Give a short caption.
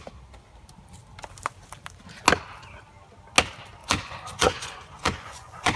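A small sledgehammer striking plastic felling wedges driven into the back cut of a large oak, with sharp blows in quick runs of a few strikes and pauses between.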